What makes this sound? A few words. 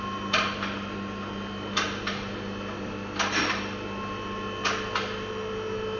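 hammer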